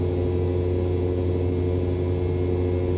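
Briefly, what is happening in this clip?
Steady drone of a Boeing 717-200's Rolls-Royce BR715 turbofan engines: a strong low hum with several steady tones above it, unchanging throughout.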